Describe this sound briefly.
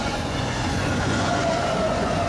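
Double-stack container train of well cars rolling past at close range, a continuous heavy rumble and clatter of steel wheels on rail.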